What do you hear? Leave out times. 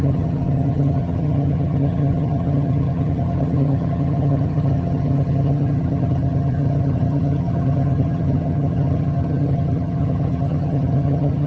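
Engine of a small boat under way, running steadily at constant speed: a loud, even hum with a strong low tone.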